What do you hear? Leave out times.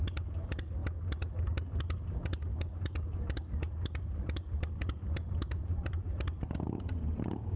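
Harley-Davidson V-twin motorcycle engine idling with a rapid, even exhaust pulse.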